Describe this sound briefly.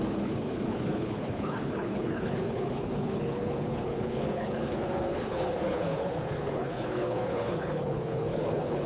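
A pack of winged sprint cars racing on a dirt oval, several methanol-fuelled V8 engines at high revs together. The engine pitch wavers up and down continuously as the cars lift and power through the corners.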